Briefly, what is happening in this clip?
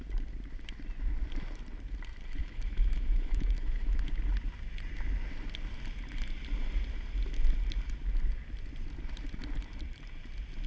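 Wind buffeting an action camera's microphone while sliding downhill on snow: a continuous low rumble under an uneven hiss that swells and eases.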